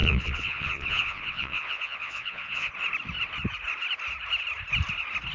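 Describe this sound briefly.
Large breeding colony of southern carmine bee-eaters calling together: a dense, continuous chatter of many overlapping calls, over a low, irregular rumble.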